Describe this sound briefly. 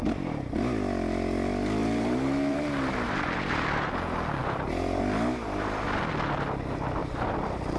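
Honda CRF 450 RX's single-cylinder four-stroke engine under riding load, its pitch repeatedly rising and falling as the throttle is opened and closed.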